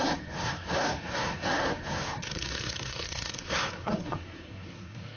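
Hand saw cutting a clamped pine board in back-and-forth strokes: a few slow strokes, then about a second of fast short strokes. It ends in a single sharp crack about three and a half seconds in as the cut finishes.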